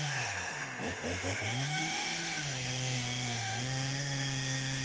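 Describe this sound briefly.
Husqvarna 61 two-stroke chainsaw running at high revs while ripping a log lengthwise along the grain.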